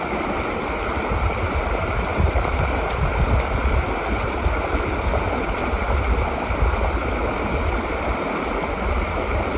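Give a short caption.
Shallow snow-melt mountain creek flowing over rocks: a steady rushing and gurgling of water.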